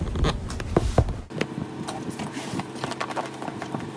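Handling noises of a cardboard box being moved on the floor: a few loud knocks and thumps in the first second and a half, then lighter clicks and taps.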